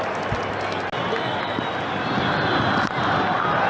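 Steady stadium crowd noise, with a single sharp crack of a cricket bat hitting the ball about three seconds in, a well-struck lofted shot. The crowd grows louder through the second half as the ball goes up.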